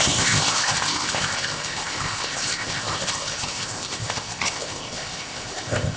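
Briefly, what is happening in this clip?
Egg frying in a hot rectangular omelette pan, crackling with scattered sharp clicks.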